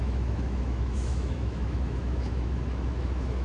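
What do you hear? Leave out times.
Steady low rumble of street traffic.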